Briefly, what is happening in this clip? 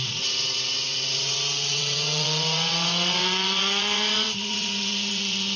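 Yamaha XSR900's 847 cc inline-three, breathing through a MIVV Ghibli full-system exhaust, run up through the gears on a dyno.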